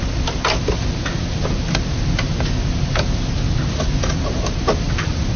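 Scattered light clicks and taps, about a dozen at uneven intervals, as a small screwdriver and screws are handled while the plastic faceplate of a sewing machine is screwed back on. A low steady hum runs underneath.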